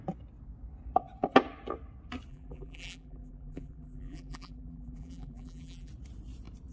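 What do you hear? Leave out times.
Tearing and crinkling of packaging as a smartphone's cardboard retail box is unsealed and opened, with scattered taps and clicks of the box and its lid being handled.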